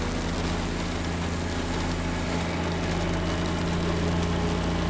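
Engine of an NDM6 diesel locomotive running with a steady low hum as it hauls its coaches, under the hiss of heavy rain.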